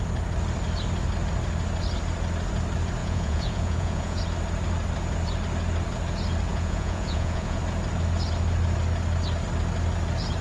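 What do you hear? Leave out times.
Road vehicles, a lorry and a van, idling in a queue at a closed level crossing: a steady low engine hum.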